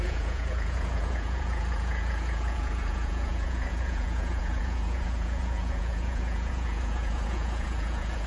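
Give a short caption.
1979 Mercedes-Benz 300SD's 3.0-liter turbodiesel inline-five idling steadily.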